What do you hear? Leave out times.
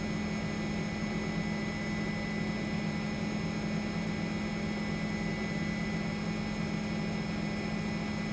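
Steady engine drone of an aircraft heard from aboard it, with a steady whine over a low hum.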